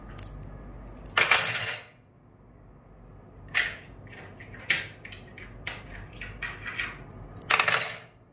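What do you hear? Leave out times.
Metal coins clinking and rattling.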